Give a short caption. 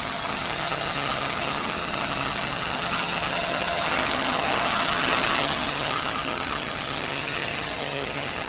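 2016 Suzuki GSX1300R Hayabusa's inline-four idling steadily through an aftermarket muffler.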